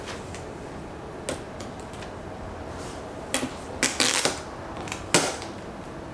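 Hands working at a cardboard box: scattered clicks and taps on the cardboard, then a run of louder scraping rasps from about three and a half seconds in, with a few more near the end.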